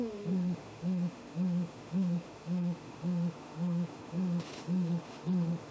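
Great gray owl giving a long, evenly spaced series of deep hoots, about two a second, eleven or so in a row. Fainter, higher rising-and-falling calls sound over the first of them.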